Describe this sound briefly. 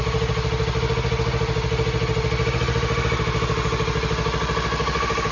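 Kawasaki Z650RS's 649 cc parallel-twin engine idling steadily.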